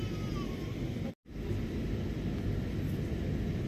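Steady rumble of an airliner's engines and airflow heard inside the cabin during the descent to land. The sound cuts out for a split second about a second in.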